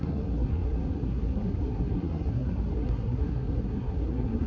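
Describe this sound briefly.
Steady cabin noise of an Airbus A321 airliner: a loud, even rumble, heaviest in the low end, with no sudden events.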